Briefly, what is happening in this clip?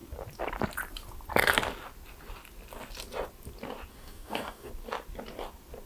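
A person biting into and chewing crisp croffles (croissant waffles): a dense run of crunches and crackles.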